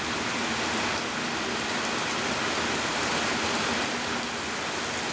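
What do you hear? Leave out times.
Loaded freight cars of a rock train rolling past on the rails: a steady rush of wheel-on-rail noise.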